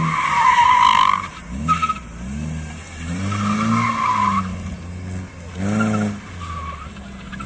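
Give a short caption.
BMW E36 Compact slalom car's engine revving up and dropping back again and again as it is thrown around cones, with several bursts of tyre squeal as the tyres slide on the tarmac.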